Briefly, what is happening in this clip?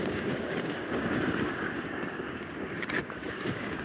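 Downhill racing skis running at high speed on the snow course: a steady, loud rushing scrape of the bases and edges.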